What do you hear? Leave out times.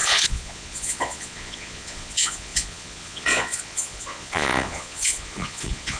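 A dog's collar tags jingling in short scattered bursts as it moves about the room.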